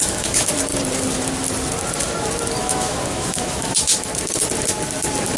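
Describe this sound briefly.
Small campfire of dry twigs crackling.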